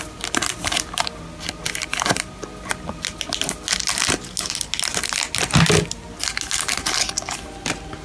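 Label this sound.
plastic wrapper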